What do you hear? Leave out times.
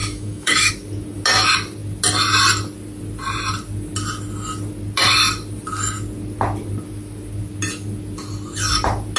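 Cutlery clinking and scraping against dishes: about a dozen irregular sharp knocks and short scrapes, over a faint steady low hum.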